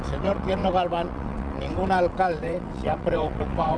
Adelfas, Madrid, Madrid, Spain - Pacífico Puente Abierto - Transecto - 05 CEIP Calvo Sotelo
Pacífico Puente Abierto - Transecto - CEIP Calvo Sotelo
7 April 2016